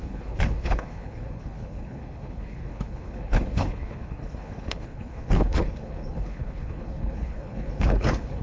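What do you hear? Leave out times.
Steady low rumble of riding along a road, broken by about six sharp knocks or jolts spread across the stretch.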